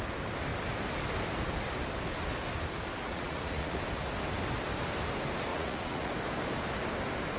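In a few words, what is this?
ocean waves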